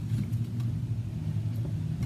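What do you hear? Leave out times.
A steady low hum.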